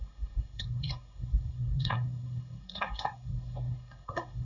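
Computer mouse and keyboard clicks: about half a dozen scattered clicks, some in quick pairs, as a command is selected, copied and pasted into a terminal. A steady low hum runs underneath.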